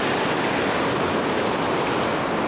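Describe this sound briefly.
Surf breaking and washing up the beach.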